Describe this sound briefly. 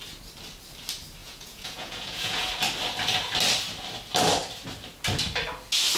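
Scattered knocks and clatter of building work.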